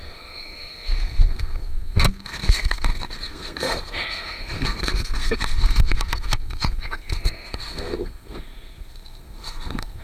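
Body-worn camera being handled and repositioned: a rapid string of sharp clicks and knocks with rubbing and rumble on the microphone, densest around two and six seconds in, with brief faint voices in between.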